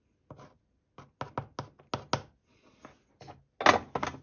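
Irregular sharp knocks and taps, about a dozen, as a bar of white metal solder is stabbed with a chisel-tipped soldering iron to break off small solder nuggets. The loudest knocks come near the end.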